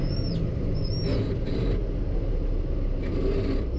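Semi-truck diesel engine running under the cab floor, with steady low rumble and road noise. Two short high-pitched chirps come about a second apart near the start.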